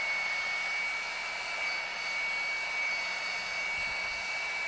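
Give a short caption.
Heat gun running, blowing hot air onto heat-shrink tubing.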